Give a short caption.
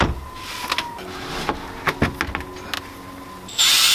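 Power drill running in three long bursts, starting and stopping on the trigger.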